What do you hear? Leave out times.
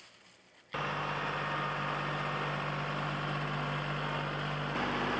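Gas chainsaw running at full throttle through a tree trunk to finish a felling cut.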